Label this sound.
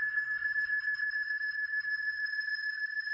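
electronic tone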